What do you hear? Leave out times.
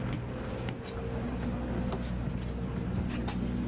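A steady low machine hum made of several held tones, with a few scattered light knocks of footsteps on the steps up into the trailer's lounge.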